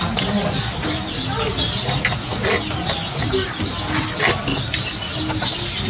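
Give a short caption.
Small birds chirping steadily in the background, with a few sharp clinks of metal cutlery against ceramic bowls.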